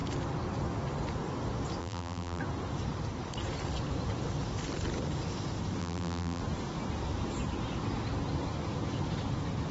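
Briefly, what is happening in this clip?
Blue tit bathing in a shallow bird bath.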